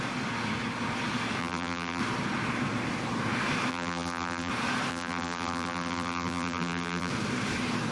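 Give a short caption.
Claas combine harvester running steadily as it cuts grain, its engine and threshing machinery making a continuous drone with a steady hum.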